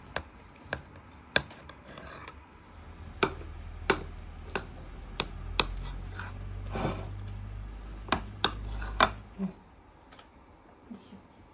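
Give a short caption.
Knife clicking and scraping against a ceramic plate while a crumble-topped pie is cut and a slice is lifted onto a side plate.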